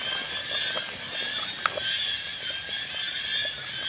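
A steady high chorus of insects, with a few faint clicks and one sharper click near the middle.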